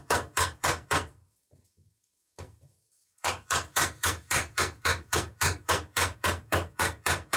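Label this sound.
hammer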